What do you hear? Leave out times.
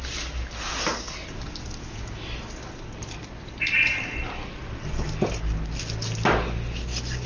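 Knife and hands working a raw chicken on a stainless-steel counter while deboning it: scattered sharp clicks and taps as the knife and bowl knock against the steel, with soft wet handling in between.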